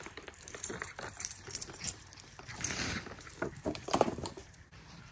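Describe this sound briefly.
Footsteps crunching on a dry pine-needle forest floor, with the rustle of a nylon sleeping bag being carried.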